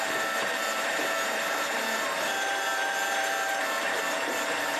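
3D printer printing: its stepper motors whine in short tones that keep changing pitch as the print head moves, over a steady hiss.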